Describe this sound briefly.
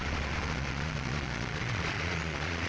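A cat meowing: two short meows.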